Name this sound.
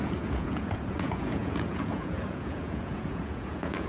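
fireworks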